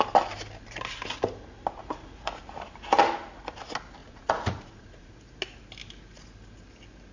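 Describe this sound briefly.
Handling of a cardboard smartphone box and its contents: paper, cardboard and plastic rustling, tapping and clicking in irregular bursts with short pauses.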